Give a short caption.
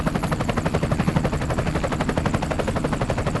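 Helicopter in flight: a rapid, steady chop of the rotor blades over a low engine drone.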